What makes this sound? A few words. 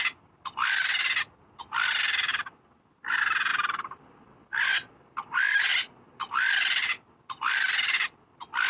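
vulture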